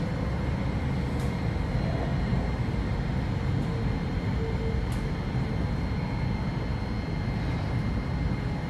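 Interior running noise of a Thameslink Class 700 electric train moving along the line: a steady low rumble with a faint steady high whine and a few light ticks.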